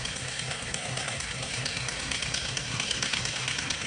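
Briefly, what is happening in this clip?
Antique-reproduction vertical single-cylinder steam engine, 3-inch bore and 4-inch stroke, running steadily under steam, its exhaust puffing in an even rhythm over a continuous hiss.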